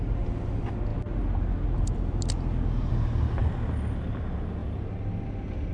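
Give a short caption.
Road traffic beside the water.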